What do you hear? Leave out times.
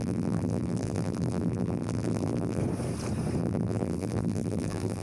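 Wind buffeting a helmet- or chest-mounted action camera's microphone during a fast mountain-bike descent, mixed with the rumble of knobbly tyres rolling over a dirt singletrack.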